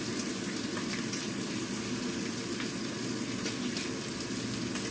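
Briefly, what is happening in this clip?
Korean green onion and squid pancake sizzling steadily in a nonstick frying pan, with small crackles now and then.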